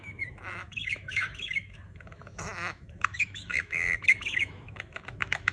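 Budgerigars chattering: a busy run of short chirps and warbles mixed with quick clicks, loudest about three and a half seconds in.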